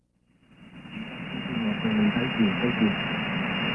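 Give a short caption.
Receiver audio from a software-defined radio tuned to 27.345 MHz in the 11-metre CB band.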